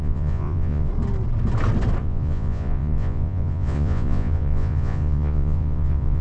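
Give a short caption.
Heavy truck's diesel engine running steadily as it drives a rough dirt track, a loud low drone, with a couple of short rattles from the truck.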